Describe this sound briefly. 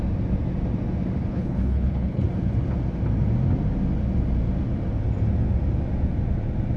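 Car engine and road noise heard from inside the cabin while driving, a steady low hum.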